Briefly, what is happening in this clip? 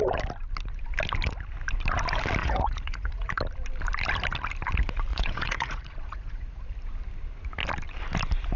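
Sea water splashing and sloshing right against a GoPro camera held at the surface by a swimmer, the camera dipping in and out of the water. Irregular sharp splashes, some with a gurgle.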